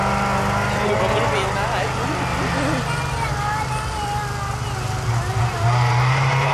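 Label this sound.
car engine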